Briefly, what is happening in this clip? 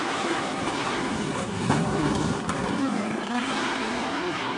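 Drag radial race car engines running hard on a drag strip.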